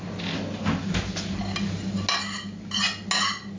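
A metal spoon scraping grated zucchini off a ceramic plate into a plastic mixing bowl, a few scattered clicks at first, then short rhythmic scrapes about three a second starting a little past halfway. A steady low hum runs underneath.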